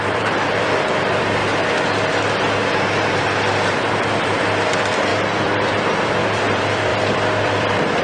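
Hitachi KMC 520 BTV long-reach demolition excavator running steadily while its demolition tool tears into the concrete building, with rubble crunching and falling throughout. A couple of slightly louder knocks come near the end.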